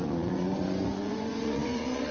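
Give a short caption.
Multirotor camera drone's propellers whining, the pitch wandering up and down as the motors change speed while it manoeuvres.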